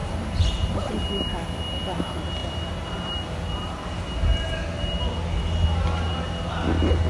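Outdoor ambience: a steady low rumble with faint, distant voices of other people and a thin, steady high tone.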